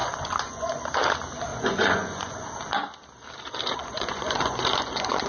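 A flour bag being handled and opened, its wrapping crinkling and rustling with scattered sharp clicks. A louder click a little past halfway is followed by a brief hush before the rustling resumes.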